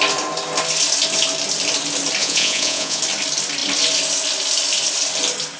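Kitchen faucet running cold water into a small cup, a steady rush that stops when the tap is shut off about five seconds in.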